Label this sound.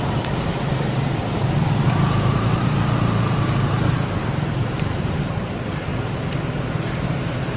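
traffic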